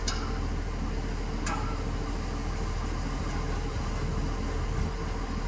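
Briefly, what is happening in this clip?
Fire truck's engine running steadily with a low rumble, powering the raised aerial ladder.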